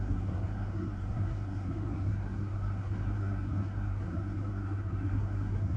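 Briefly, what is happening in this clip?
Boat motor running steadily under way, with a constant low hum.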